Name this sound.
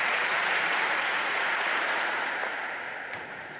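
applause, table tennis ball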